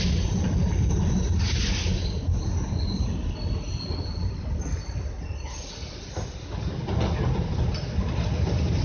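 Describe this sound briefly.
Subway train running, heard from inside the car: a steady low rumble of wheels on track with bursts of hiss and thin, high wheel squeal.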